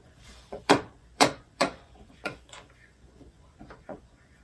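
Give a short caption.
Irregular clicks and small knocks from hands handling the needle plate and presser-foot area of a Janome M7 Continental sewing machine.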